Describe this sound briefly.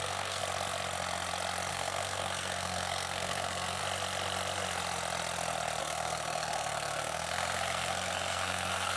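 New Holland tractor's diesel engine running steadily under load while pulling a tine cultivator through the soil.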